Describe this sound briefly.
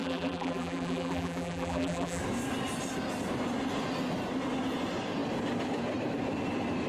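Freight cars of an intermodal container and trailer train rolling steadily past: a loud, even rumble of steel wheels on rail.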